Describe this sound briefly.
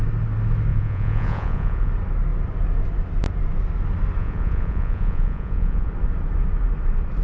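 Cadillac Northstar 4.6 L V8 heard from inside the car while driving: a steady engine hum with road noise.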